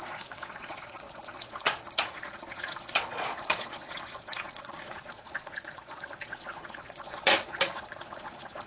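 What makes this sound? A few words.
cooking pot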